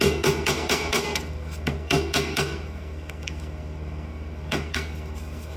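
Sharp taps with a plastic punch on the stuck needle bar of a 1920 Singer 127 sewing machine, driving it out of the cast-iron head. A quick run of taps comes first, then a few more in small groups that thin out.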